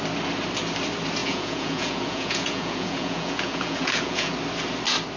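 Apivar miticide strips handled and pulled from their packet, giving rustles and crackles that grow sharper near the end, the loudest a sharp crackle about four and a half seconds in, over a steady low hum.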